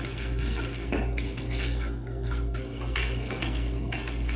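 Wooden rolling pin rolling out scallion pancake dough on a countertop: soft repeated rolling strokes with a few faint clicks, over a steady low hum.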